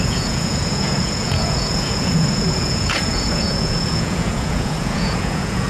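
Insects trilling steadily at a high pitch, with short high pips repeating now and then. Two sharp clicks stand out, a faint one a little under one and a half seconds in and a louder one about three seconds in.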